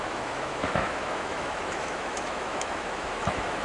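Fireworks shells going off at a distance: a few dull thumps, one about a second in and two close together near the end, over a steady hiss.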